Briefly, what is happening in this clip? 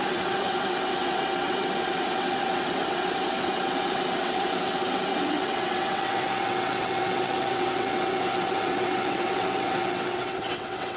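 Grizzly G0602 metal lathe running with a steady whine while a drill in the tailstock works into the spinning aluminum part.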